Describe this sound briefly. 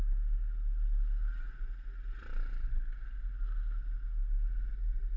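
125cc Welsh Pit Bike single-cylinder engine running through a fully silenced road-legal exhaust (a cut-down Shineray can wrapped in fibreglass), idling and revved in several throttle blips; the exhaust note is pretty quiet.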